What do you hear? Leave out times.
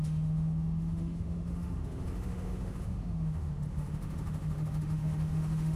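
International VT365 V8 turbo-diesel of an IC CE200 school bus running on the road, heard from inside the passenger cabin, on freshly replaced injectors.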